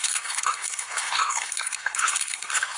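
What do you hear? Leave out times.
Workshop handling noise: faint clicks and small chirps.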